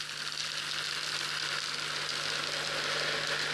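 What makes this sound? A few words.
filter media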